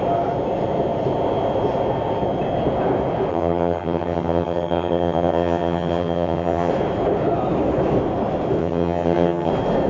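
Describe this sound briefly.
Kawasaki C151 metro train running between stations, a steady rumble of wheels on rail with scattered clicks. A thin steady high whine comes from its Mitsubishi Electric GTO chopper traction equipment.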